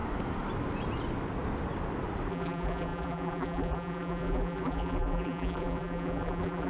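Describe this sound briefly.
Steady low rumble of wind and handling noise on a phone microphone during a walk down stone steps, with a few sharp footstep clicks and faint bird chirps.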